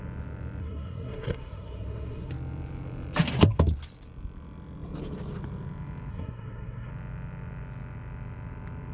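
Handling noise in a small fishing boat: a sharp knock about a second in, then a loud clattering thump about three seconds in, over a steady low rumble.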